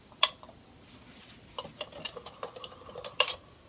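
Painting tools being handled: a few faint, sharp clicks and light clinks, scattered through near quiet.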